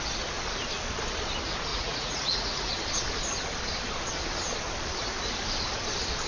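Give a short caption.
Creek water running steadily, with small birds chirping high above it throughout.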